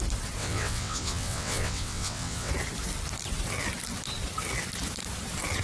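A resting buffalo chewing its cud: irregular soft crunching and clicking as its jaws grind, with one louder sound near the end.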